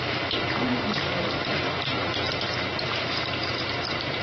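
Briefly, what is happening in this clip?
Young puppies lapping and smacking wet puppy mush from a bowl: faint, quick, irregular wet clicks and licks.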